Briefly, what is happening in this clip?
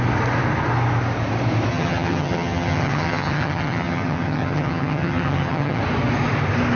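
Steady street traffic with engines running and humming, their pitch drifting.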